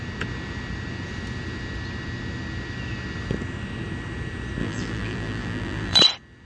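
A faint steady high-pitched whine over low background noise. Near the end a sudden loud pop is followed by a brief dropout to silence.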